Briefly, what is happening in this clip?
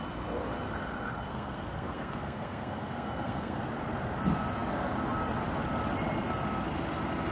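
Emergency vehicles approaching and passing on a road.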